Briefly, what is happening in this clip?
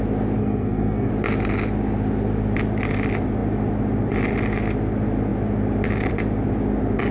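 Wire-feed welder tack-welding a steel repair panel onto a pickup bed.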